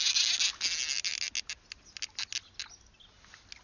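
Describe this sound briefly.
Fishing reel drag giving line to a hooked catfish.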